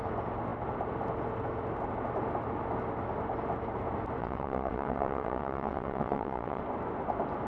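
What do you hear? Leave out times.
Steady road noise inside a car cruising on an expressway at highway speed.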